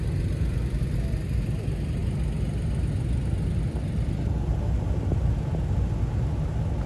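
Steady low rumble of cars moving slowly through a car park.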